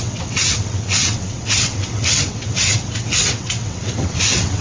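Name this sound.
spray can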